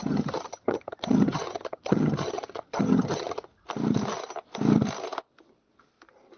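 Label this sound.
chainsaw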